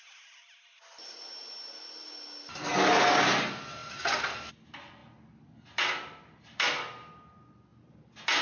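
Hammer striking steel: a loud scraping clatter about three seconds in, then four sharp metal hits that each ring briefly, spaced about a second apart.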